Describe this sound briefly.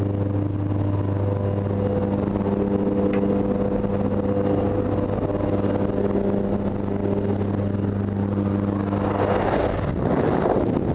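Steady droning of the jump plane's engines and propellers heard from inside the cabin, a constant low hum of several held tones.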